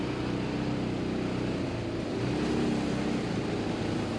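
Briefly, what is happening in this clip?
Off-road buggy (side-by-side ATV) engine running as it drives along a bumpy dirt road. The engine pitch rises and falls with the throttle, over steady rushing wind and road noise.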